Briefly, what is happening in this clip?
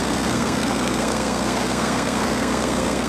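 P-51D Mustang's Packard Merlin V-12 engine running steadily at low power on the ground, propeller turning.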